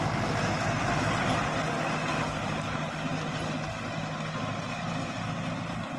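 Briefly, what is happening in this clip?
Farm tractor's diesel engine running steadily under load as it pulls a rotary hay rake past.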